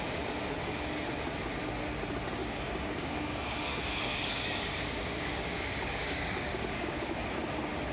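A goods train hauled by Indian Railways electric locomotives passes close by at a steady loud level: wheels rumbling and clattering on the rails. A humming tone comes and goes through it. The locomotives give way to open steel freight wagons near the end.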